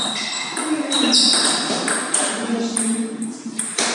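Celluloid-type table tennis ball being struck back and forth in a rally, a quick run of sharp clicks off the bats and table, each with a short high ringing ping. Voices in the background.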